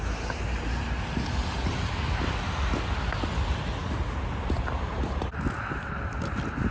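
Outdoor ambience dominated by wind buffeting the microphone: a steady, low rumbling noise with faint scattered ticks.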